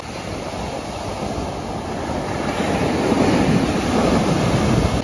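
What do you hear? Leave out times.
Sea surf breaking and washing up the sand, with wind buffeting the microphone.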